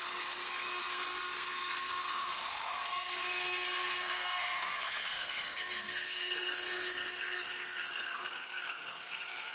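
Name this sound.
angle grinder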